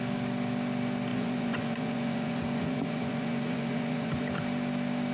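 A few faint, scattered computer keyboard key presses and mouse clicks, typing a short bit of text, over a steady low electrical hum.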